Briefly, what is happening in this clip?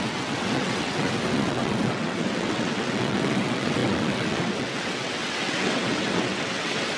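Steady loud rush of choppy, whitecapped water and waves washing against a rocky shore in a strong gusting wind, swelling and easing slightly.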